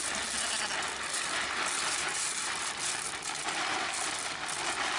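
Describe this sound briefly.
Fine white gravel poured from a plastic sack onto muddy ground, a continuous gritty rush with several louder pours, along with the crinkle of the sack being handled.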